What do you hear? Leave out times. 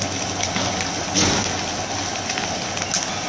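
A metal spatula scraping and clanking against a wok as noodles are stir-fried and sizzle. The strokes come in four bursts of rapid clatter, with stretches of steady sizzling and gas-burner noise between them.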